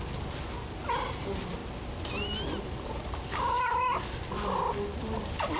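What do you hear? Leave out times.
Siamese kittens mewing.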